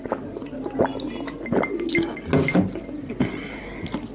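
Close-miked sipping and swallowing of a drink from a glass: a string of short wet slurps and gulps, with two louder ones about two and a half seconds in.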